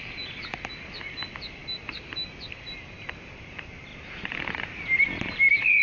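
Songbirds singing: a rapid run of short high chirps, about three a second, over a steady high chorus, then louder whistled notes rising in pitch near the end, with a few faint clicks.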